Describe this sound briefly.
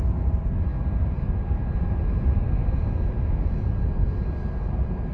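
Airbus A380 four-engined jet on landing approach.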